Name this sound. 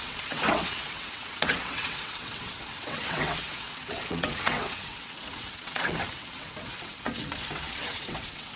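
stir-frying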